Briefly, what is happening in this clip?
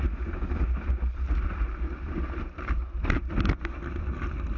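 Wind buffeting the microphone of a board-mounted camera as a kiteboard surfboard rides through breaking surf, with water spray and splashes striking the camera in frequent sharp ticks.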